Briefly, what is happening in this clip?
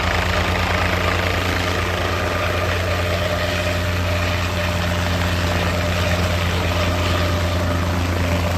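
Guimbal Cabri G2 light helicopter in a low hover close by, its rotor and piston engine making a steady, loud drone.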